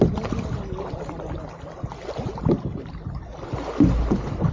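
Kayak paddles dipping and splashing in calm river water in irregular strokes, with drips and the odd knock. A brief low rumble comes about four seconds in.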